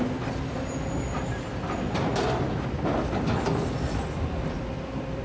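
Diesel engines of Kobelco SK200 hydraulic excavators running steadily, with a run of knocks and clatter from the digging between about one and a half and three and a half seconds in.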